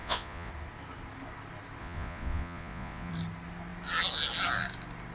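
A few faint handling clicks, then a short rasp about four seconds in as a nylon zip tie is pulled tight through its ratchet head.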